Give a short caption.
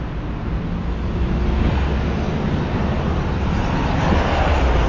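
Road traffic: cars and buses passing, mixed with the rumble of wind on the microphone.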